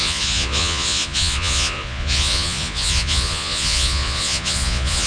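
Aerosol can of CoverAll high-gloss tire dressing spraying onto a tire: a steady hiss broken by brief pauses, with a longer pause a little past one and a half seconds in.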